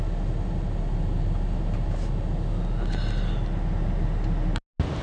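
Steady low rumble of a car heard from inside the cabin while driving, engine and road noise together; it cuts off abruptly about four and a half seconds in.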